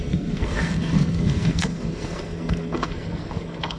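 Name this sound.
wind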